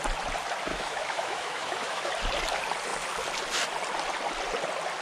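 Shallow creek water running over stones and gravel: a steady, even rush, with a few faint ticks.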